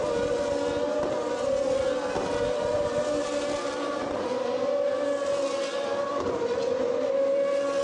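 GP2 (Formula 2) single-seater race cars' V8 engines running at high revs as the cars go past one after another: a steady high engine note that swells as cars pass, about three and a half seconds in and again near the end.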